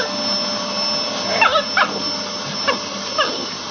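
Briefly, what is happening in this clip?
Vacuum cleaner running with a steady whine while a small Kokoni dog barks at it in about five short, high barks, each falling in pitch.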